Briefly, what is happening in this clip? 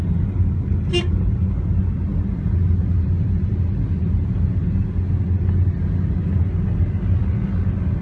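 Steady low rumble of a taxi driving through traffic, heard from inside the car's cabin, with motor scooters all around.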